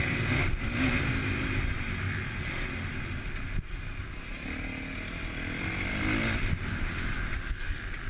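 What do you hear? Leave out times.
Onboard sound of a Honda CRF450 motocross bike's single-cylinder four-stroke engine at race pace. The engine revs up and drops back again and again as the throttle is opened and closed.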